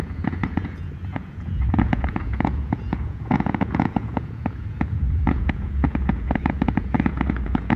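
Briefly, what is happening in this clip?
Fireworks going off: rapid crackling and popping over a steady low rumble.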